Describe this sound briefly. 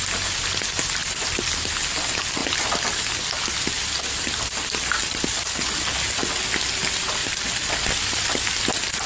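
Steady rain falling, a dense hiss full of small ticking drops over a low rumble.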